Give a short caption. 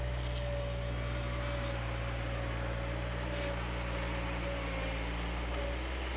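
Skid-steer loader's diesel engine running steadily close by as it handles pine logs.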